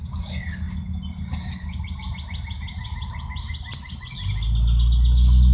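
A bird chirping in a rapid, even series of short high chirps, about six a second, for a couple of seconds. A low steady hum rises in the last second and a half.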